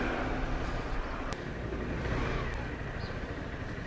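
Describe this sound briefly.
Car driving on a road, with a steady low engine and road rumble.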